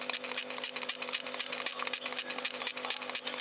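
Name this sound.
spray bottle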